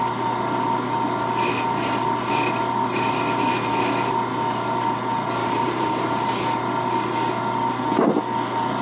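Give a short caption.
Small lathe switched on, its motor humming steadily while a rosewood bead piece with silver wire inlay spins, with stretches of rubbing hiss as a hand works the turning wood.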